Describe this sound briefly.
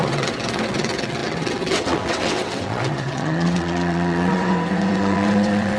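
Tracked armoured vehicle's engine running with its tracks clattering as it drives onto a car.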